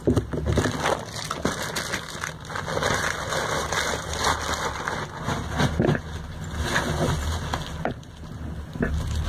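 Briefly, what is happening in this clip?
Clear plastic bags crinkling and rustling, with scattered sharp clicks and small knocks, as packaged products are handled.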